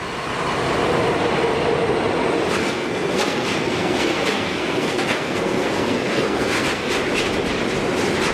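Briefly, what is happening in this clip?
Freight train of tank wagons passing close by.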